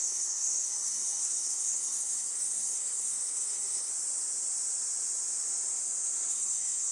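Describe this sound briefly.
Steady, high-pitched chorus of summer insects shrilling without a break, with a couple of faint clicks.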